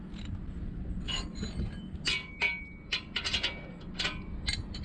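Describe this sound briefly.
Steel bolts, nuts and frame pieces of a Haul-Master trailer dolly being handled and unbolted by hand.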